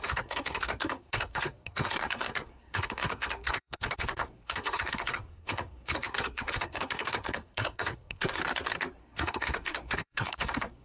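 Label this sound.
typewriter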